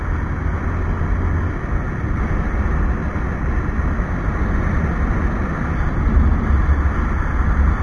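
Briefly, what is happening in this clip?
Street motorcycle riding at cruising speed on a paved highway: steady engine, wind and road noise with a deep rumble and no sudden events.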